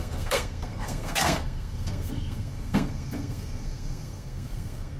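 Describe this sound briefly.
Plastic covers and doors of a Xerox WorkCentre 7556 copier being opened and handled: scattered clicks and knocks.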